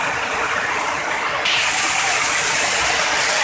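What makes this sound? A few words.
waterfall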